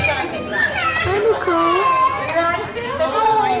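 Young children's voices and chatter from a room full of playing children, with high-pitched calls overlapping throughout; near the end an adult gasps, laughs and calls out "Hi!"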